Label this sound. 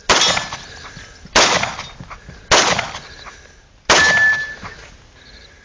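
gunshot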